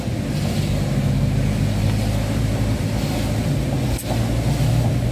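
Car driving on a wet road, heard from inside the cabin: a steady low engine and road drone with tyre hiss.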